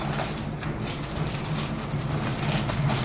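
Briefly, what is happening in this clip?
Clear plastic bags wrapped around cables crinkling and rustling as they are handled, with irregular small crackles and clicks throughout.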